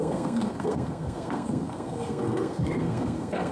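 Scattered light knocks and clicks at irregular intervals over low room noise.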